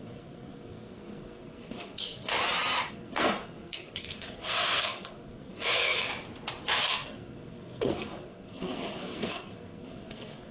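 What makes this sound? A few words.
cordless drill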